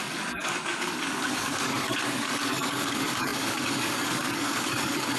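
Electric mixer grinder running at full speed, its blades crushing ice cubes, chocolate pieces and sugar in the jar. A loud, steady whirring grind with two split-second breaks.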